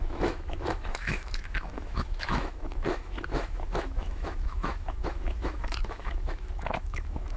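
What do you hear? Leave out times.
Close-up crunching and chewing of small crisp snack biscuits, dense sharp crunches throughout.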